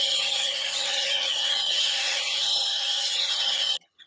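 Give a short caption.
Angle grinder cutting through a metal rod: a steady motor whine over a harsh grinding hiss, the pitch wavering as the wheel bites and eases.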